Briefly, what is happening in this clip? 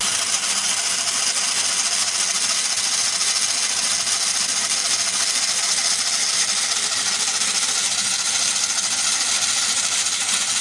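A Merkur metal construction-set model of a one-cylinder engine running, its gears, shafts, cams and rocker arms making a steady mechanical whirring and clatter.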